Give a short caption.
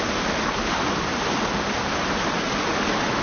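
Tiered fountain splashing steadily: water pours from the upper bowl into the basin below while a bubbling jet churns in the pool.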